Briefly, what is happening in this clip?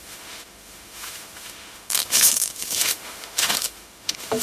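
Moss and damp soil being torn apart and pressed by a gloved hand into the gap between a peeled log and an earth wall: irregular close rustling, tearing and crunching.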